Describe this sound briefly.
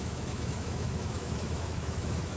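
Speedboat engine running steadily at speed, a loud unchanging low drone, with wind on the microphone and the rush of the wake and spray.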